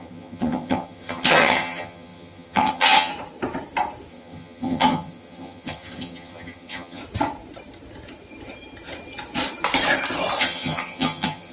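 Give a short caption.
Clicks, knocks and scraping of large slip-joint pliers gripping and turning the flush-valve nut on the underside of a porcelain toilet tank, loosening it to remove the old flush valve.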